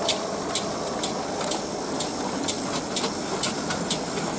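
Model railway steam locomotive and train running on the track: a steady motor and wheel rumble with regular sharp clicks about twice a second.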